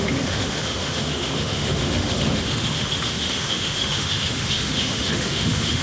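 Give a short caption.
Steady rain falling, an ambience recording of rain in a forest.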